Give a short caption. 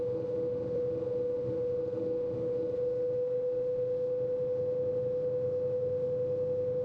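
Victron MultiPlus-II 5 kVA inverters under a heavy load of about 8.6 kW, their cooling fans spinning up over a steady hum. The noise grows gradually louder.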